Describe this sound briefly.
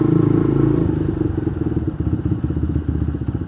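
Motorcycle engine running while the bike rides along, heard close up from a mount on the bike. Its note dips and picks up again a few times as the throttle is eased and opened.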